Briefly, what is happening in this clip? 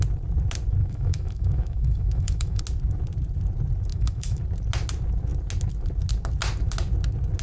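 Wood fire crackling: irregular sharp pops and snaps, some much louder than others, over a steady low rumble.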